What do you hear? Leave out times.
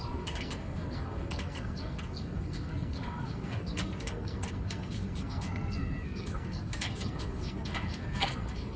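Hand pump spray bottle being squeezed over and over, misting a dog's coat in many short spritzes.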